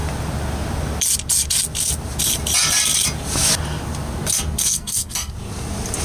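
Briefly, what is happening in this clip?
WD-40 aerosol can spraying penetrating oil in a run of short hissing bursts.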